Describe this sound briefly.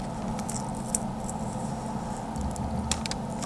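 Irregular small scratches and crinkles of freezer paper being peeled off the images transferred onto a painted rock, over a steady background hum.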